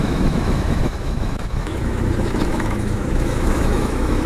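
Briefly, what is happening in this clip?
KTM Duke 250's single-cylinder engine running while the motorcycle is ridden, heard as a steady low rumble.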